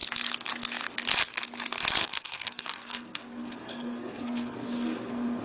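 Crinkling and rustling of O-Pee-Chee hockey trading cards being handled and shuffled in the hands. It is busiest in the first three seconds, then settles to quieter card sliding over a faint steady hum.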